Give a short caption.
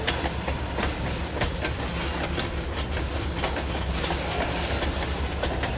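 Freight train rolling along behind diesel locomotives: a steady low engine rumble with the wheels clicking over the rail joints.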